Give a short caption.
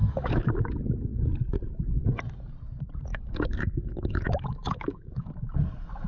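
Underwater sound at a diver's camera: water gurgling and rushing past the housing as the freediver swims, with bubbles and scattered sharp knocks and clicks.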